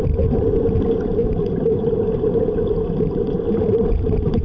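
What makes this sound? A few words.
underwater water noise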